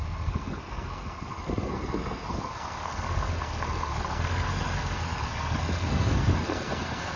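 1963 Corvette's 340-horsepower 327 small-block V8 idling steadily and quietly, heard close at the open engine bay: a low even hum with a faint steady whine above it.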